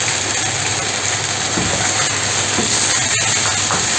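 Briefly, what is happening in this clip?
Sooji halwa sizzling in a nonstick frying pan as melted desi ghee is poured in and stirred with a wooden spatula, with a few scrapes of the spatula against the pan.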